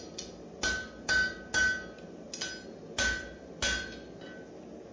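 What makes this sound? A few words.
hammer on anvil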